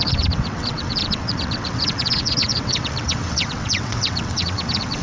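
A group of ducklings peeping continuously: many short, high peeps, each sliding downward, several a second and overlapping, over a low rumble.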